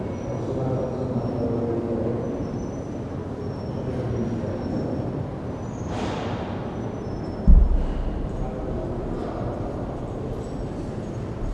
Poštovská, Brno-střed-Brno-město, Česko - Alfa Passage
Recorded on Zoom H4n + Rode NTG, 26.10.2015.